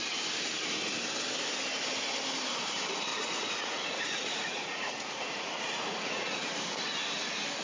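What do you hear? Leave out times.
Dense outdoor ambience.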